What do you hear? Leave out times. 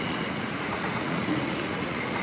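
Container wagons of a long freight train rolling past at steady speed: a continuous rumble of steel wheels on the rails, with clacking from the wagons.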